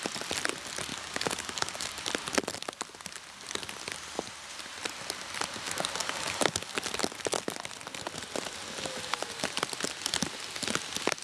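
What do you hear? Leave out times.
Rain falling, heard as a dense, irregular patter of close, sharp drop impacts.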